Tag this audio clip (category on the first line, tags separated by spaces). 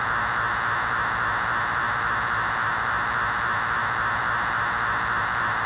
Sound effects > Other mechanisms, engines, machines
IDM Industry Working Machinery